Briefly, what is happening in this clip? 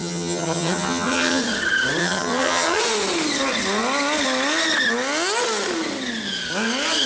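Stunt motorcycle engine revving hard, rising and falling in pitch again and again.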